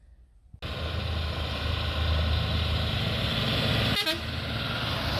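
Forest-service fire truck driving on a dirt road, its engine running steadily. The sound starts abruptly about half a second in, and a short horn toot comes about three and a half seconds in.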